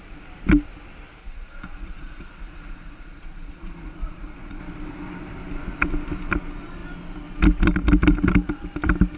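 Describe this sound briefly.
Bicycle rolling along a city street, heard from a camera mounted on the bike, with a steady rolling hum.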